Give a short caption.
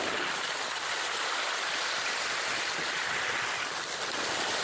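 Skis sliding and scraping over groomed snow, with wind buffeting the microphone: a steady rushing hiss that rises and falls.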